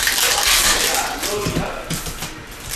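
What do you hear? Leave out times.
Foil trading-card pack wrappers being crinkled and torn open by hand, in a run of irregular sharp crinkling rustles.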